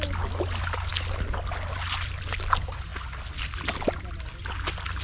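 Irregular splashing and swishing of someone wading through shallow marsh water and brushing past reeds, over a steady low rumble.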